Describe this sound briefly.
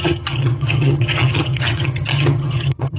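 Ring-fitted training chopsticks clicking against a ceramic plate and stirring through thick, sticky rosé tteokbokki sauce in many small taps, over a steady low hum.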